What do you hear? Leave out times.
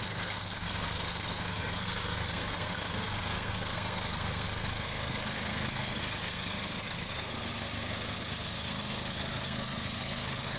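Ferrari 95RS compact tractor's 40 hp Lombardini diesel engine running steadily under load, driving a flail mulcher that cuts through tall grass and reeds.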